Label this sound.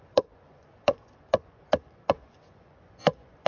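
hand saw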